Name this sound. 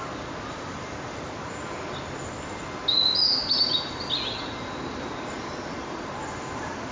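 bird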